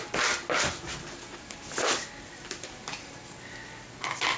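A plastic scraper rasping across silk wet with methyl cellulose paste on binder's board, working the paste into the weave: three quick strokes in the first second, another about two seconds in, and a short scuff near the end.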